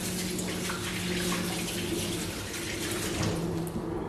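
Water running from a tap into a sink while hands are washed under it, a steady splashing hiss.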